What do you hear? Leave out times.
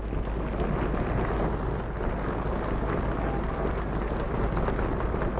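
Crowd applauding.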